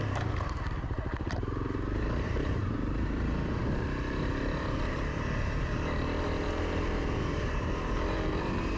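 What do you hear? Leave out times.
Honda CRF300 Rally's single-cylinder four-stroke engine running under way on a dirt track, its note rising and falling with the throttle as the bike picks up speed.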